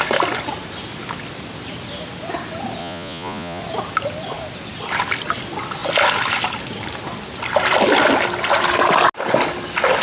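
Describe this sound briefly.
Shallow water splashing and sloshing in several irregular bursts as hands work at a submerged eel trap.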